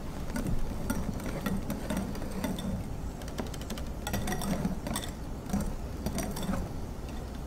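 Wire balloon whisk lightly clicking against a glass mixing bowl in irregular ticks while folding egg yolks into whipped egg whites, thinning out near the end.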